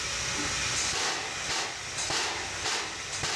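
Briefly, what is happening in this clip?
LV-class 2-10-2 steam locomotive working slowly.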